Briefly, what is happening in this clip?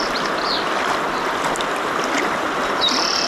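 River current flowing steadily past a cobble bank.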